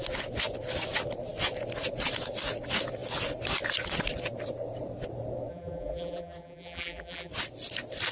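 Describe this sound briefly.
Sticky clicking and crackling of slime being pressed and pulled by hand and squeezed out of a plastic bottle, coming in bursts with pauses.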